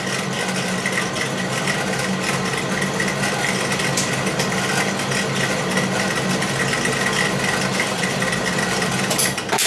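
Small rotary rock tumbler running with a steady mechanical hum. Two sharp knocks come near the end.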